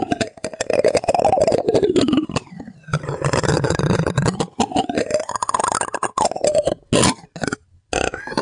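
A plastic spoon is rubbed and scraped close up, making a busy run of scratchy strokes and sliding squeaks. There are short breaks about seven to eight seconds in and near the end.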